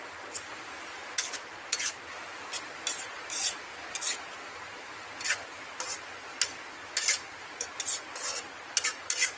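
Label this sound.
spatula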